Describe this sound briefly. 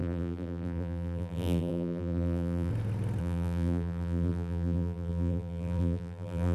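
Toyota V6 engine swapped into a mid-engine Toyota MR2, idling and blipped repeatedly: about six short revs, each rising and falling back to a steady idle. It is heard through the car's aftermarket exhaust.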